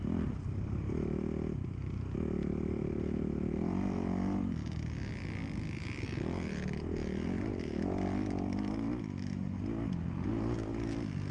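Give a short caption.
Dirt bike engine heard from on board, revving up and dropping back over and over as the rider works the throttle and gears along a rough woods trail.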